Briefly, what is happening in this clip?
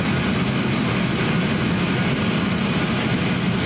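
Steady cabin noise inside a Boeing 767-300 airliner on approach to landing. The jet engines and airflow make a constant low hum over a rushing hiss, heard from a window seat beside the engine.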